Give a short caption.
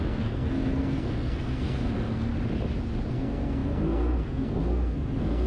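Outboard motor of a small fibreglass fishing boat running while the boat crosses foaming surf, with waves washing and wind buffeting the microphone.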